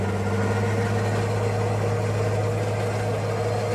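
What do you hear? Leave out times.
A Case IH tractor's diesel engine runs as it pulls a loaded forage wagon onto the silage clamp, its pitch easing down slightly.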